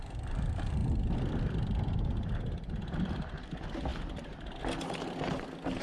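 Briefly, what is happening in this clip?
Mountain bike rolling over rock, its rear freehub ratchet clicking while coasting amid general rattle.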